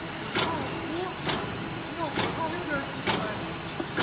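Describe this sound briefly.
Dog-chew stick cutting machine running.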